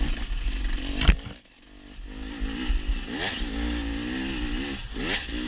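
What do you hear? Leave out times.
Dirt bike engine being ridden, its pitch rising and falling with the throttle, under a heavy low rumble and a few sharp knocks.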